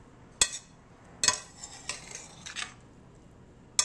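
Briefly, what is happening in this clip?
Glass lid taken off and set back on a stainless steel sauté pan, and a slotted metal spoon clanking against the pan while stirring vegetables.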